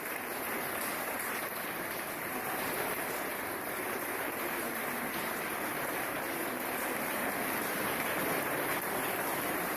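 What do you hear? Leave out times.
Audience applauding: steady, dense clapping from a large crowd that keeps up without a break.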